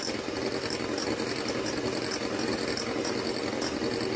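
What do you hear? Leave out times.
Electric hand mixer running steadily at its lowest speed, its beaters rattling through a bowl of eggs and sugar.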